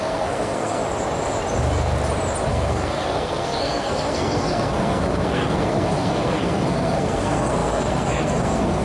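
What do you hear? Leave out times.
Short, high bird chirps and twitters come here and there over a steady low background noise.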